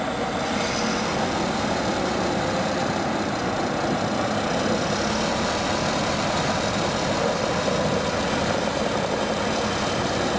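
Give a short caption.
Heavy diesel dump truck engine running steadily.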